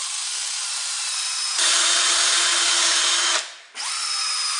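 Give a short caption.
A birch axe handle being sanded and rasped by hand, heard as a string of short scraping passages that each start and stop abruptly. One passage has a fast, even run of strokes.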